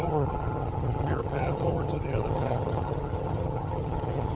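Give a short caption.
A John Deere Gator utility vehicle's engine running steadily while driving, with a whine that drifts up and down with speed.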